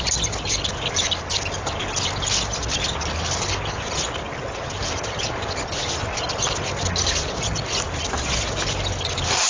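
Small birds chirping in quick short notes throughout, then near the end a cordless drill-driver runs briefly, under a second, the loudest sound, as it drives into the wooden coop frame.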